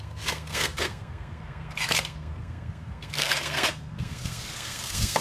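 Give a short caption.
Bagged landscape rock being poured out of sacks onto a planter bed, rattling and crunching in a series of short bursts and longer pours.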